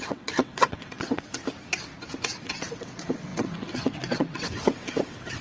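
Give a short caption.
Metal spatula scraping and knocking against an iron kadai while stirring a thick masala, in quick irregular strokes.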